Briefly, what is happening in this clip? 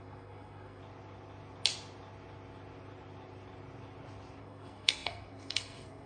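Steady low mechanical hum of a room fan or appliance, with three short light clicks.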